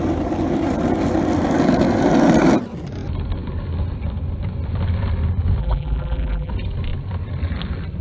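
RipStik caster board's wheels rolling on asphalt: a rough rumble that grows louder as it comes closer, cut off abruptly about three seconds in, followed by a duller, lower rolling rumble with faint ticks.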